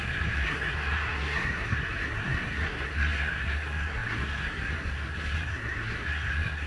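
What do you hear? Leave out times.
Wind buffeting the microphone of a camera on a moving bicycle, a steady low rumble with tyre and road noise and a hiss that swells and fades.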